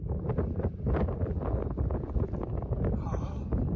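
Wind buffeting the microphone: a loud, continuous rumble with gusty crackle.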